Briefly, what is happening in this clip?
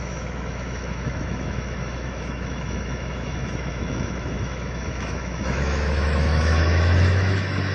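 Truck-mounted borewell drilling rig running steadily with a heavy engine drone.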